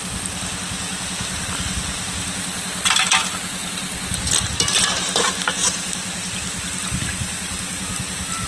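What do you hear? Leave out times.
Banana-flower pakodas sizzling as they deep-fry in hot oil, stirred with a wire-mesh spider skimmer.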